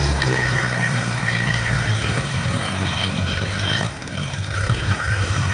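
New Holland farm tractors' diesel engines running steadily at a low speed, the engine note rising slightly near the end.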